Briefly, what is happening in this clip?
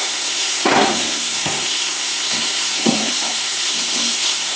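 A steady high hiss, with a few light knocks and clatters of kitchen items being picked up and set down on the counter.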